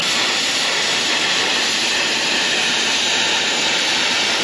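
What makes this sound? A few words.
plasma cutter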